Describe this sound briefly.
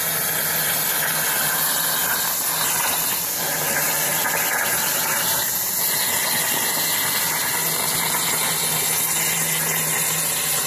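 CNC plasma torch cutting 3 mm mild steel.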